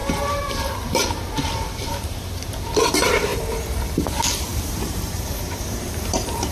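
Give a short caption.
Pumpkin seeds frying in hot ghee in a kadhai.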